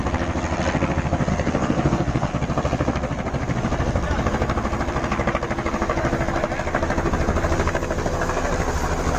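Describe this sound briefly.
Light single-rotor helicopter descending to land, its rotor beating in a steady, rapid chop.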